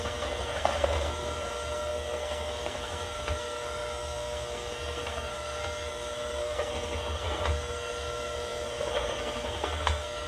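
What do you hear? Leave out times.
Electric hand mixer running steadily, its beaters whirring through liquid pumpkin pie filling in a stainless steel bowl, with a few brief knocks now and then.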